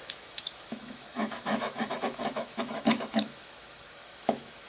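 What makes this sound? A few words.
pen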